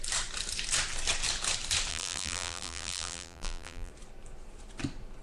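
Plastic wrapper of a football trading-card pack being torn open and crinkled, followed by a few soft clicks near the end as the cards are handled.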